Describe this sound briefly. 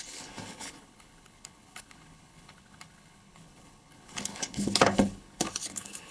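Hands handling foamiran petals and a hot glue gun.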